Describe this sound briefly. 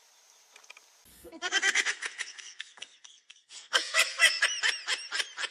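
A person laughing loudly in two bouts of quick, pitched ha-ha pulses.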